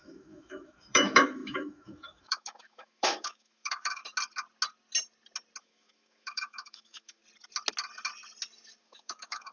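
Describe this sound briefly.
Hand tools clicking and clinking on the metal bolts and nuts of a tractor's brake linkage.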